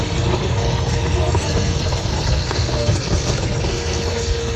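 Oil sizzling steadily in a skillet as breaded green tomato slices fry, with a faint steady hum underneath.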